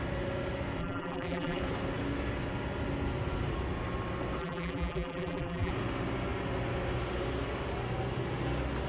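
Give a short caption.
Kobelco hydraulic excavator's diesel engine running steadily under load as the machine digs and swings.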